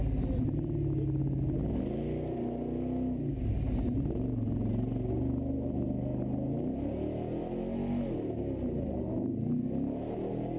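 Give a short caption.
Supercharged V8 engine of a Toyota Land Cruiser competition truck, heard from inside the cabin, revving up and down repeatedly as it is driven over a muddy off-road stage.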